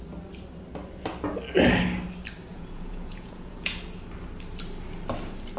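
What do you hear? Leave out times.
A person eating rice and fish curry by hand, chewing close to the microphone.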